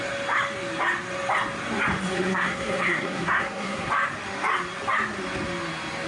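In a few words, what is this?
dog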